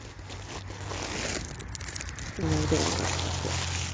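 Crinkling, rustling noise close to the microphone, louder for a moment about one and a half seconds in. A brief murmur of a woman's voice and a steady low hum follow near the end.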